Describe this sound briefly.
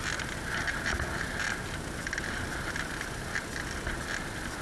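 Bicycle rolling along a tarmac lane: a faint steady hum with scattered small clicks and rattles from the bike.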